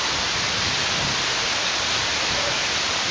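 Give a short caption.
Steady hiss of wind over the nest-cam microphone.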